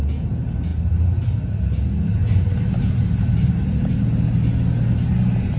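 Blue Bird Vision school bus engine running under way, a low rumble heard from inside the bus. It grows louder about a second in and rises in pitch a little later as the bus gathers speed.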